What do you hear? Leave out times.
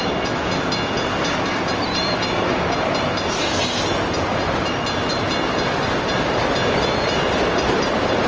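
Autorack freight cars rolling slowly past: a steady rumble and rattle of steel wheels on rail, with short high squeaks now and then.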